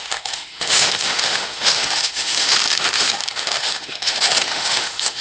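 Close-up chewing of a mouthful of lamb doner kebab wrap, mixed with crinkling of its paper wrapper. It comes as an irregular run of soft crackles and small clicks, with a brief lull about half a second in.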